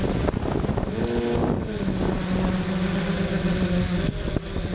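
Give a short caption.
Homemade quadcopter's electric motors and propellers buzzing in flight, picked up by the camera on board along with a hiss of propeller wash and wind.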